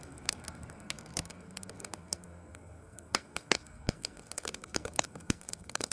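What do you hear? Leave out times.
A burning wooden garden shed crackling and popping.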